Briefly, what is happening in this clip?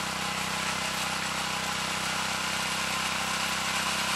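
Lawn mower engine running steadily at a constant speed.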